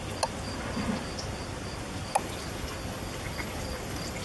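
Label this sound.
relay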